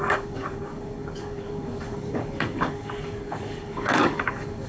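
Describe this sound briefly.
Tableware knocking.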